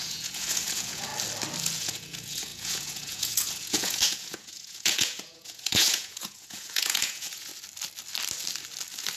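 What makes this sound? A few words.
bubble wrap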